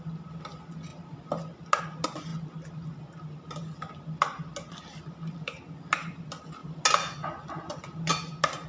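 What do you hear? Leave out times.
Metal spoon stirring thick black bean paste and pork in a stainless steel stockpot, scraping and clinking irregularly against the pot's sides and bottom. A steady low hum runs underneath.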